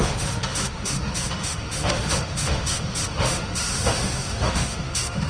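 Cabin noise inside an Antonov An-2 biplane: the steady low drone of its nine-cylinder radial engine, with light irregular rattling, as the plane comes in to land.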